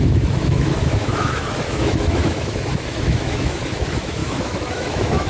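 Wind buffeting the microphone: a loud, uneven low rumble with a rushing hiss above it.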